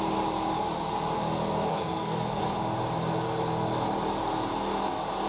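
Electric arc welding with an Amico Power welder, running steadily without a break.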